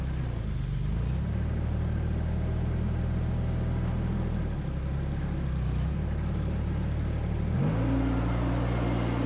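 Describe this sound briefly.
Small farm loader's diesel engine running as it drives along a barn alley pushing manure with a scraper blade.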